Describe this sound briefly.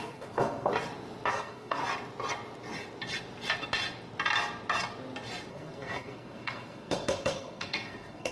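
Kitchen tongs and a spatula scraping chicken in thick curry sauce out of a pan into a nonstick pot: irregular scrapes and soft clinks.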